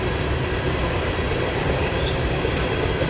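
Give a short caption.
Norfolk Southern covered hopper cars rolling over a timber railway trestle at about 18 mph: a steady, loud rumble and clatter of wheels on rail.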